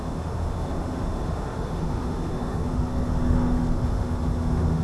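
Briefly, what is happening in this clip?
UPS McDonnell Douglas MD-11F trijet on final approach, heard from afar as a low jet rumble.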